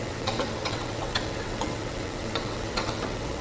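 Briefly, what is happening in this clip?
Steady hum of factory machinery with irregular clicks and knocks of work on a machine.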